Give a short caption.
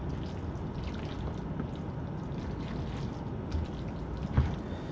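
Wet, close-up eating sounds of jjajangmyeon noodles in black bean sauce being chewed and slurped.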